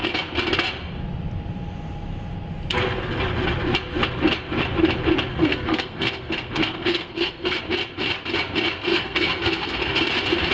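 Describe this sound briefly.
Drill press boring through thick steel plate with an inch-and-a-quarter twist drill whose tip looks worn: a fast chattering rattle with a high ringing tone as the bit cuts.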